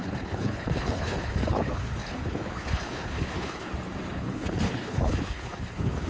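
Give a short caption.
Sea water lapping and splashing against harbour rocks, a steady wash with occasional louder splashes.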